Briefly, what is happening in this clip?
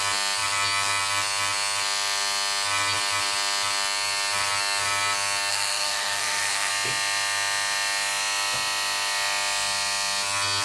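Pen-style fossil-preparation scribe buzzing steadily with a high hiss as its needle tip chips shale matrix away from a trilobite.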